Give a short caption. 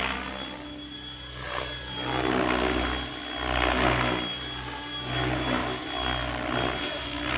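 Electric Mikado Logo 600 RC helicopter in flight, with a steady high motor whine over the rotor noise.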